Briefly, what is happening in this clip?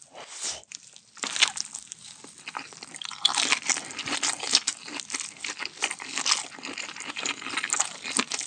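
Biting into and chewing a tomato pasta hotdog: a sausage in a bun topped with spaghetti and tomato sauce. Steady chewing with many small crackling clicks and a few sharper strokes.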